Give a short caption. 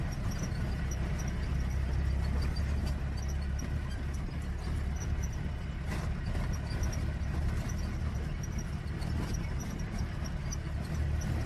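Jeep engine running with road noise, heard from on board while driving.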